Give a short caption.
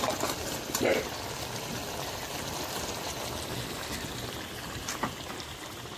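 Metal spatula stirring fish head and cabbage in a metal karai: scraping with a handful of sharp clinks and knocks against the pan, over a steady background hiss.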